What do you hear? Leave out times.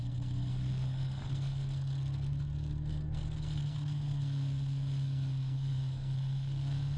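Motorcycle engine running steadily while riding, its pitch easing down and climbing back up a few times as the speed changes.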